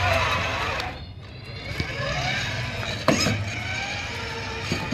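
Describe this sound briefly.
Battery-powered ride-on toy Jeep's electric drive motors and plastic gearboxes whirring while the car is stuck, its tyre slipping.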